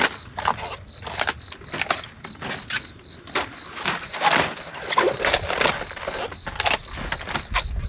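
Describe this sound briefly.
Irregular crisp snaps, crunches and rustles of cabbage heads being cut and their leaves handled during harvest.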